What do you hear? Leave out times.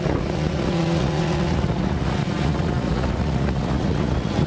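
Multirotor drone's electric motors and propellers humming steadily, picked up by the onboard camera, with wind noise on the microphone.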